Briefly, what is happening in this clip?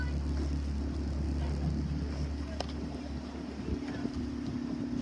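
Outboard motor of a following launch running steadily at cruising speed.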